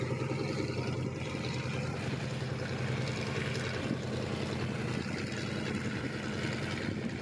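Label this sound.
aircraft engine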